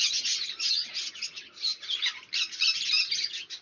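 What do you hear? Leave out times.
Caged birds chirping and twittering without pause, many short high calls overlapping.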